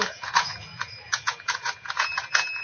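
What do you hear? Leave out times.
A 2x2 Rubik's cube being turned fast by hand, its plastic layers clicking in quick, irregular clacks.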